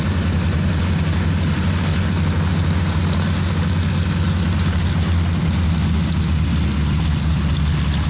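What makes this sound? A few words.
aircraft engine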